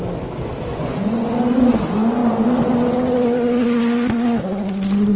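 Skoda Fabia R5 rally car driven hard on loose gravel, its engine note held high over the noise of the tyres on the gravel. The note dips briefly about two seconds in and steps down near the end, as at gear changes.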